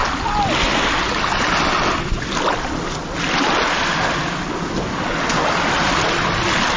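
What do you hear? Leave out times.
Small waves washing up on a sandy beach, the hiss of the water swelling and fading again and again, with some wind on the microphone.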